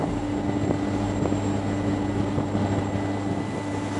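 A steady low drone: a constant hum with a faint rushing noise over it, unchanging throughout.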